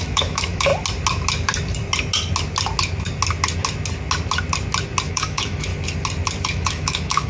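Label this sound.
chopsticks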